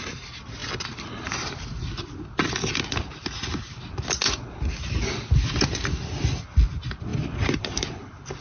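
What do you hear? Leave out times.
Cardboard trading cards being handled and shuffled, sliding and flicking against one another in a series of irregular scrapes and light clicks.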